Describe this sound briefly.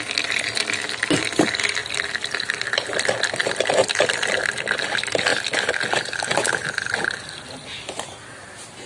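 Water trickling from an upside-down plastic bottle into a paper cup in a homemade bottle-and-cardboard water dispenser model, with faint voices in the background.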